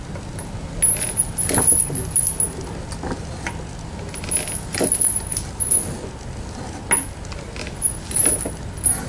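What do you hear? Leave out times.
Large welded steel beam-pump sculpture being rocked by hand: its pivot gives high metal-on-metal squeaks.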